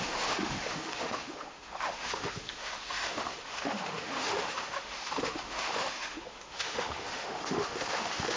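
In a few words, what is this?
splashing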